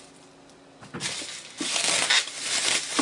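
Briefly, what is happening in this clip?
Plastic bubble wrap crinkling and rustling as it is handled and pulled off a box.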